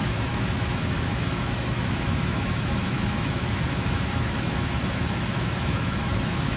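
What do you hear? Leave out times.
Steady hum and rush of air from the cooling fans of an HP Scitex TJ8350 wide-format inkjet printer standing powered up, with faint steady tones over a low drone and no print-carriage strokes.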